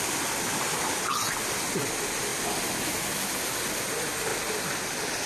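Steady rush of swimming-pool water with light splashing from a swimmer, and a brief sharper burst about a second in.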